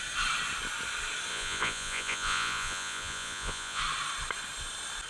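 Water pouring from a canvas hose into a steam locomotive's water tank, with hissing puffs that come and go every second or so and two sharp clicks.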